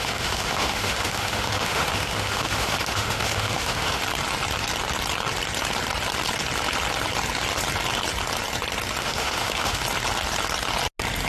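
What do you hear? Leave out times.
Steady rain falling, a dense even patter of drops.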